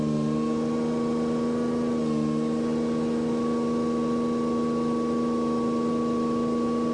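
Steady hum of several sustained tones sounding together, shifting slightly in pitch about half a second in and again near two and a half seconds in.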